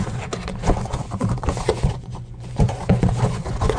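Fingers picking and scratching at the cellophane wrap and cardboard of a sealed trading-card hobby box, giving an irregular string of small clicks and taps. The wrapped box is proving hard to open.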